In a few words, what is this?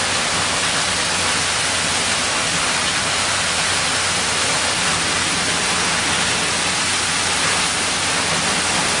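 wind and rain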